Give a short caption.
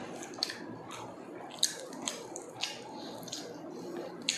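Close-up eating sounds: wet chewing and mouth clicks with a steady patter of short, sharp crackles and clicks as roast chicken and skewered pork barbecue are torn apart by hand and bitten.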